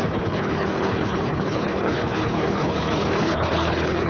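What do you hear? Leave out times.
A Yamaha 115cc underbone motorcycle's single-cylinder four-stroke engine running under way, its pitch rising and falling gently with the throttle, with wind noise on the microphone.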